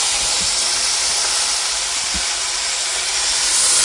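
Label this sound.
sizzling chicken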